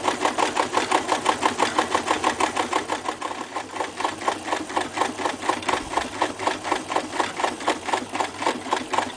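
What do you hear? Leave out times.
Reads 300 zigzag electric sewing machine running fast, stitching through several folded layers of denim with a rapid, even needle rhythm.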